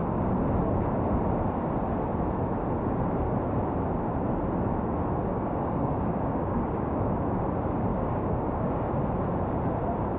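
Steady, loud roar of rushing water from a waterfall, an even noise with no breaks.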